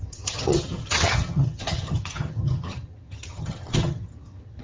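Foil trading-card booster-pack wrapper crinkling and cards being handled: a string of short rustles and taps, thinning out over the last second or so.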